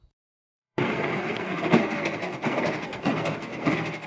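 Vintage scooter's engine running, a steady rough rumble that starts suddenly about a second in.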